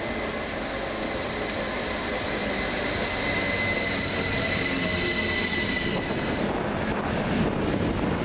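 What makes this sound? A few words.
train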